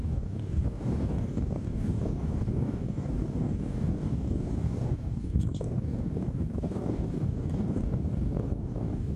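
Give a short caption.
Wind buffeting the microphone of an action camera on a moving motorcycle: a steady, loud, low rushing noise.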